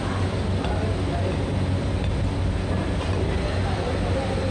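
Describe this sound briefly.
Metal hand tools clinking against a steel moulding flask as it is packed with foundry sand.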